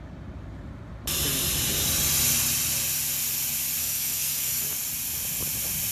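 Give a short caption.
Band-saw blade sharpening machine running.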